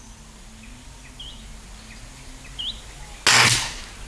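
A BSA Meteor spring-piston air rifle fires a single shot about three and a half seconds in: one sharp crack lasting a fraction of a second, the loudest thing here. Before it, faint bird chirps over a low steady hum.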